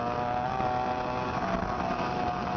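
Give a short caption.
80cc two-stroke motorized-bicycle engine running under way through a bare-pipe exhaust, its pitch wavering with the throttle.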